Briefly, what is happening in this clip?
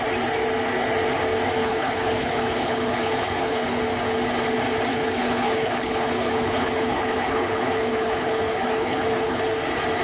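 Airbus A320-family airliner's jet engines at takeoff power, a loud steady rush with a held whine.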